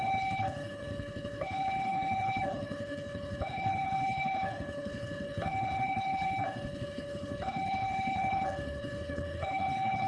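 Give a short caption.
Railway level-crossing warning alarm sounding its two-tone signal.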